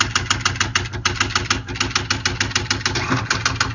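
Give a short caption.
Siemens T1000 teleprinter printing a telex message sent from punched tape: a fast, even clatter of print strikes over a steady machine hum.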